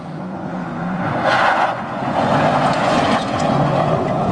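Rally car's engine running hard at full throttle on a loose gravel stage, its pitch stepping down a few times. A loud hiss of tyres spraying gravel rises about one and a half seconds in, with a few sharp ticks of flung stones.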